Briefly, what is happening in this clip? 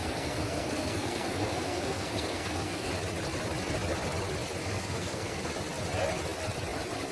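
Heavy rain pouring steadily onto a paved street, a constant even rush of noise.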